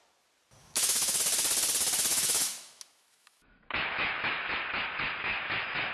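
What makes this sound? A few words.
rifle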